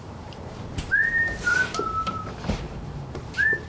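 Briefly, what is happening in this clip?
A sharp click.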